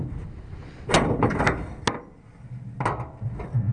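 A loose length of metal pipe being picked up and handled in a pickup bed, knocking and scraping against the bed: three sharp knocks between about one and two seconds in and another about three seconds in.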